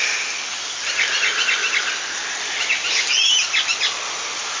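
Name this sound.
bird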